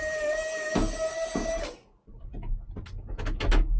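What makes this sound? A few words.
electric screwdriver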